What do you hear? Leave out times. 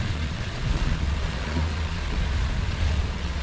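Steady rain falling on a car's hood where the camera is mounted, over a low rumble of the moving car and wind on the microphone.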